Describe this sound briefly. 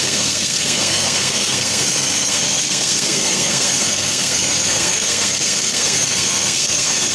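Steady, even noise of a robotic welding cell at work: a six-axis welding robot arc-welding a forklift mast with wire-fed welding, its arc hissing over a constant machine hum.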